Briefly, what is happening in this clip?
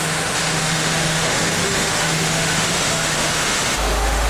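Street traffic noise: vehicles running on the road.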